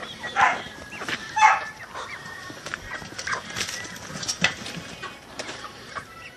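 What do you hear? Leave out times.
Flock of Cochin and Brahma chickens clucking.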